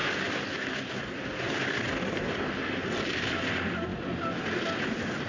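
A downhill racer's skis scraping and chattering over hard, icy snow at speed: a loud, steady, rasping hiss that swells and eases with his turns.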